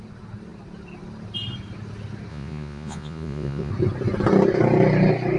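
Traffic noise with a motor vehicle's engine approaching and passing close by, growing louder about three and a half seconds in and loudest near the end.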